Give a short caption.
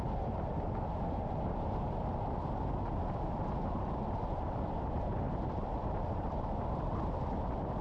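Wind rushing over a hood-mounted camera on a moving car, mixed with tyre and road noise; a steady, deep rush without breaks.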